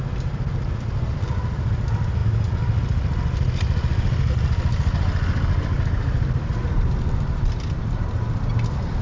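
Motorbike engine running steadily while riding along, a continuous low rumble.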